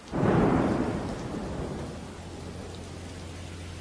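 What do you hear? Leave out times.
Thunderstorm ambience: steady rain.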